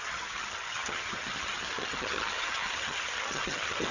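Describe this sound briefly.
A small creek running steadily, a faint even rush of water.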